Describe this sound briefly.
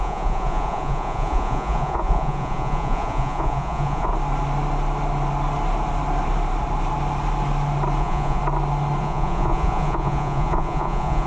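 Fishing boat's engine running steadily at speed, with water rushing along the hull.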